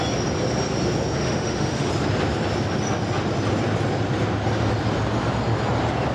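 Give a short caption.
Irish Rail 071 class diesel locomotive, with its EMD V12 two-stroke engine, running past.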